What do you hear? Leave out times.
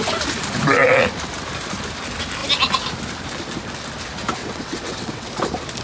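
Zwartbles sheep at the feed troughs.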